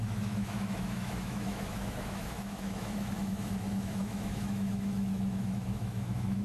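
Dodge Durango's engine running steadily at low road speed, a constant drone, with tyres hissing on the rain-wet pavement, heard from inside the cabin.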